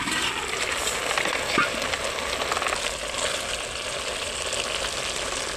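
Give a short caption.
Pot of pumpkin leaves simmering in milk over a wood fire with a steady hiss, a wooden spoon scraping and knocking against the metal pot as they are stirred. A few sharp knocks stand out.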